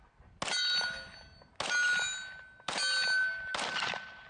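Four shots from a Glock 43X 9mm pistol, about a second apart. Each shot is followed by the ring of a steel target being hit, which fades over about a second.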